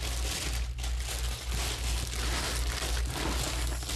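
Plastic packaging crinkling and rustling as hands open a clear plastic bag and pull out a tote wrapped in a plastic sheet, with sharper crackles at the start and about half a second in.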